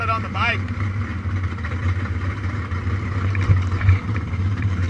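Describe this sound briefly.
Motorcycle engine idling steadily, heard close up from a camera mounted on the bike.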